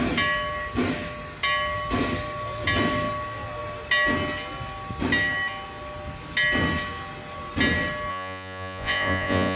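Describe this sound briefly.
Small 4-4-0 steam locomotive sounding two whistle blasts.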